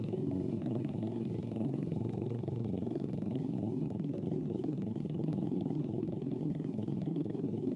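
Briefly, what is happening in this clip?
ATV engine idling steadily and loudly.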